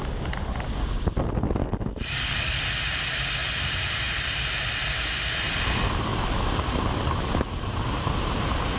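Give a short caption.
Steady rushing wind buffeting a camera microphone in flight, with a heavy low rumble.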